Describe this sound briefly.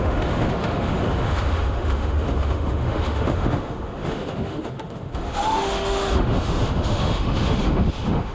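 Wind rushing over the microphone while riding an e-bike.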